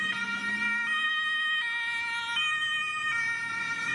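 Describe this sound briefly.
German two-tone siren on a Mercedes-Benz Sprinter ambulance, alternating between two notes.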